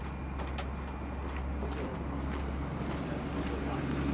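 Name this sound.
engine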